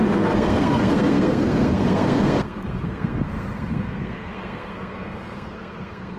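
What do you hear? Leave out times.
Fendt 5275 C combine harvester with a six-cylinder AGCO Sisu Power diesel driving past close by. The engine and a steady whine build up as it approaches.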